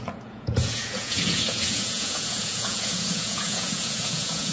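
A kitchen sink faucet comes on after a knock about a second in, then water runs steadily as hands are rinsed under it.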